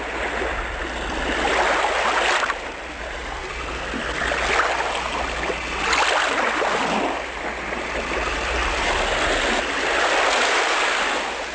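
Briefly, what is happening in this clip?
Ocean surf.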